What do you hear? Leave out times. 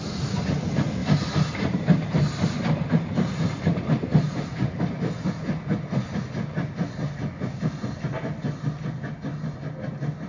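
Steam locomotive working away under steam: rhythmic exhaust chuffs over a steady hiss, with the running gear on the rails.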